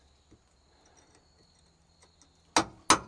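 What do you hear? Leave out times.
Hammer blows knocking at a cab jack cylinder pin on a semi truck.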